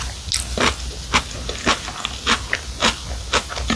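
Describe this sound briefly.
Close-up chewing of a club sandwich with soft white bread and crisp lettuce: a steady run of small wet mouth clicks and crunches.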